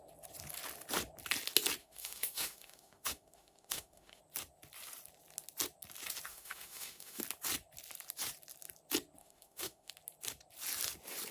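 Hands squishing, poking and stretching a large lump of glossy blue slime, giving a dense run of irregular sticky pops and crackles.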